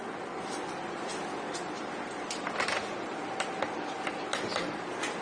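Electric hair clippers running with a steady buzz, with a cluster of sharp clicks and snips in the middle.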